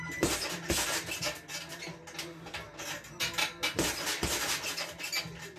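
Boxing gloves striking a heavy punching bag in double jabs: two pairs of thuds, the punches in each pair about half a second apart, the first pair about half a second in and the second about four seconds in.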